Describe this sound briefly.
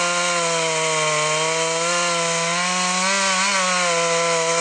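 Large red Jonsered two-stroke chainsaw running at full throttle, cutting into a thick tree trunk.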